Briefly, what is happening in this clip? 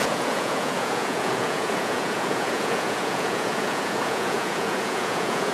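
Rapids of a mountain stream rushing over rocks, a steady loud wash of water.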